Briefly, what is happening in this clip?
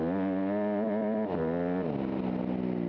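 Motocross dirt bike engine, heard on board, revving hard and backing off over and over, its pitch climbing on each pull and dropping between, through corners and straights.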